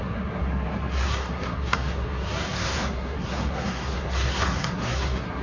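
Soft, brief rustles and light scrapes, a second or so apart, of hands and a spoon picking up chopped vegetables from a plate and dropping them onto a bowl of soup, over a low steady hum.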